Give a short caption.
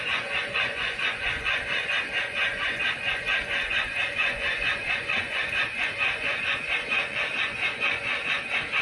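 HO scale model train running past on its track.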